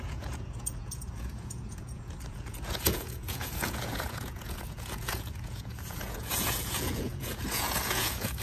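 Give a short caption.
Large cucumber leaves and vines rustling and crinkling as hands push through them, with a couple of sharp clicks from pruning shears.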